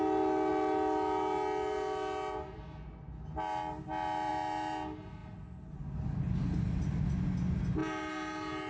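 Nathan Airchime K5LA five-chime air horn on a CSX diesel locomotive sounding a series of blasts: a long one of about three seconds, a short one and a second of about a second around the middle, and another long blast beginning near the end. The low rumble of the locomotive's engine and wheels fills the gaps between blasts.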